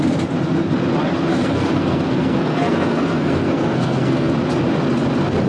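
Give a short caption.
San Francisco cable car running along its track: a loud, steady rumble from the moving car and its grip on the cable.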